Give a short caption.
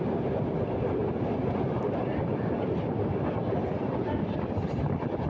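C6 Tunnelbana metro car running on its track, heard from inside: a steady rumble of wheels on rails.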